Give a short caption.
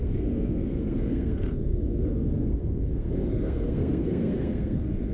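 Strong wind buffeting the microphone in a steady low rumble, with surf washing up the beach underneath.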